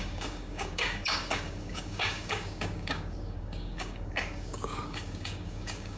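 Soft irregular clicks and ticks, about three or four a second, as a baby monkey mouths and handles the plastic cap and teat of a milk bottle, with a faint short squeak about five seconds in.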